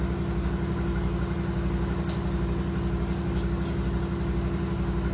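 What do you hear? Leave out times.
Portable band sawmill's engine idling steadily, not under load.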